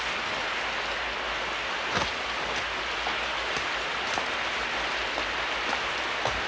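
Heavy rain pouring down: a steady hiss of rain with sharper drops or splashes standing out every second or so.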